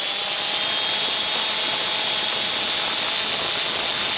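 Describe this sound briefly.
A faint steady whine.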